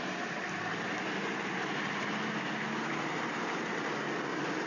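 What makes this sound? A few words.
car engine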